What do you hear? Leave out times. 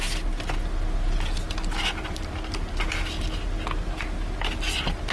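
An SSD's cardboard retail box and the white plastic bag around the drive being handled and pulled open: scattered crinkles, rustles and small clicks.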